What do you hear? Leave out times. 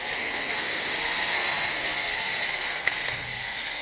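Pork pieces sizzling hard in a very hot, oiled frying pan, a steady loud hiss, while the pan is tossed and the oil flares up into flames.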